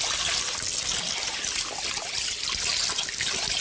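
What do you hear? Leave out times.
Running water, a steady splashing trickle that starts suddenly.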